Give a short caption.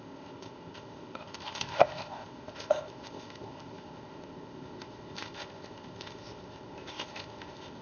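Chef's knife slicing an onion on a wooden cutting board.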